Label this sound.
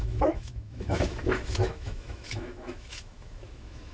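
dog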